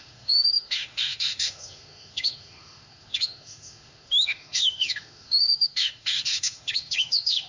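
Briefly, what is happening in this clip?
Oriental magpie-robin singing a long, loud run of varied short phrases: clear whistles, quick rising and falling slurs and chattering trills, with brief gaps between them.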